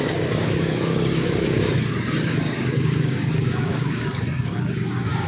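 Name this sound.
engine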